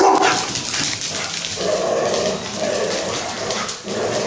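A dog barking loudly twice in quick succession, then giving a run of longer, drawn-out calls. Faint clicks and scuffs come from dogs scrambling on a rubber-matted floor.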